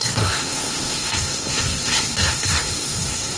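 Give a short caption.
Shrimp and egg stir-fry sizzling in a wok while a spatula stirs and scrapes through it, tapping against the pan.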